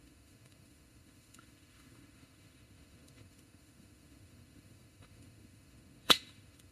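Small campfire crackling softly, with one sharp, loud click about six seconds in.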